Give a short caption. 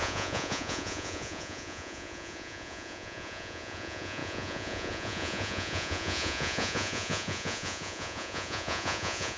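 Coal train of hopper cars rolling past.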